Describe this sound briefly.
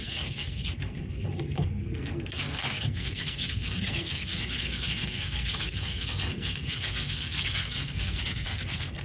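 A paintbrush scrubbing and swirling watercolor paint with water on a foam plate palette: a faint, steady rubbing.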